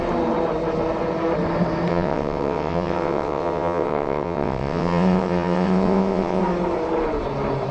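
Off-road Segway x2 electric drive motors whining steadily as it rolls over grass. The pitch dips and climbs again about halfway through, and the sound briefly gets louder with the change in speed.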